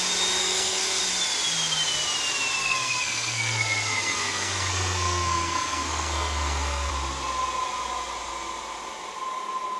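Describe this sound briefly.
TS-20B aircraft turbostarter, a small gas turbine, running with a loud rushing noise.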